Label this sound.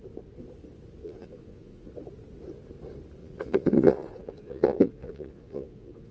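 boat hull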